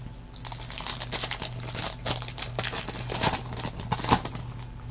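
Foil trading-card pack wrapper crinkling as it is torn open and handled: a quick run of crackles and rustles.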